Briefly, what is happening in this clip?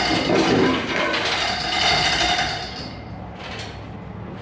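Steel tilt dolly under a stripped VW Double Cab body scraping and screeching, metal on metal and concrete, as the body is pushed over onto its side. It comes in long grating stretches.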